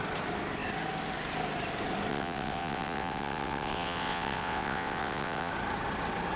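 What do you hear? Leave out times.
Indoor rental go-kart running flat out on board, its motor note repeatedly climbing and dropping as it accelerates and slows.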